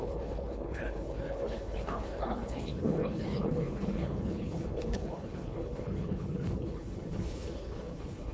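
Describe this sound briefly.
Commuter train running along the track, heard from inside the carriage.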